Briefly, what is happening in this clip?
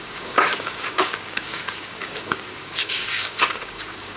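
Paper pages of a small book being handled and turned by leather-gloved fingers: scattered short rustles and crisp flicks.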